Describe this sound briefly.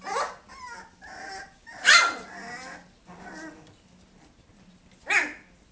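Bouvier des Flandres puppies yelping and whining.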